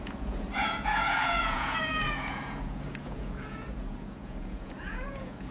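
Kittens meowing: one loud, drawn-out meow falling in pitch about half a second in, and a few short, faint mews.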